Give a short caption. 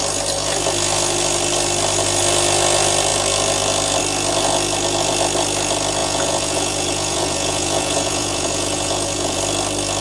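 Tchibo Cafissimo Mini capsule coffee machine brewing: its vibration pump buzzes steadily with a low hum while coffee streams into the cup. It starts suddenly at the opening.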